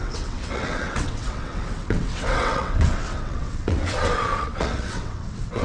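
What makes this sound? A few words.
breathing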